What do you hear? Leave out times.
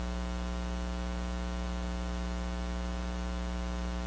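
Steady electrical mains hum with a ladder of even overtones over a faint hiss, and no voice. The lecture's audio was not recorded, leaving only the hum of the recording line.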